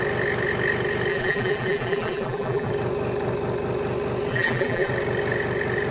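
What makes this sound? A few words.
scroll saw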